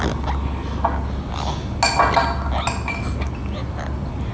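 A baby mouthing and chewing a rubber giraffe teether, making small clicks and smacks, with light knocks of the toy against a plastic high-chair tray. The sounds come in a quick cluster about two seconds in.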